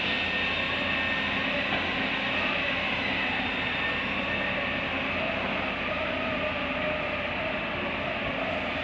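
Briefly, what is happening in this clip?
Hydraulic excavator's diesel engine running under load with a steady hydraulic whine as the arm and bucket work through mud.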